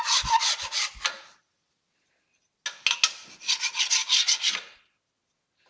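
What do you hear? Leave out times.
Plastic scraper rubbed in quick strokes against the inside of a Glimek SD180 dough divider, scraping off dough residue, in three bouts with short pauses between.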